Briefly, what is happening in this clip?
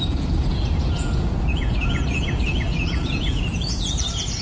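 Outdoor ambience of several songbirds singing and chirping over a steady low rumble.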